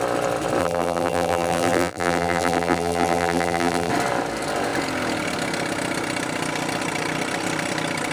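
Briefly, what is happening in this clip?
Force (Chrysler) 9.9 hp twin-cylinder two-stroke outboard running steadily with its lower unit in a tank of churning water. It runs with a newly replaced water-pump impeller, pumping cooling water and not overheating.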